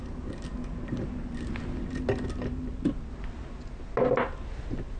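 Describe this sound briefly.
Small metallic clicks and taps as a tubular lock pick and a clear acrylic practice tubular lock are handled in a vise.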